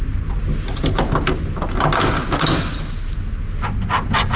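Metallic clicks and clinks of bolts and nuts being fitted to a steel lifting bracket and snugged up by hand, not fully tightened. The clicks come in irregular runs, sharpest about two seconds in, with more near the end.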